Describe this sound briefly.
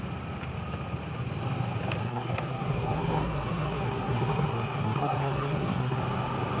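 Motorcycle engine running steadily at low speed in slow traffic, heard from the rider's seat.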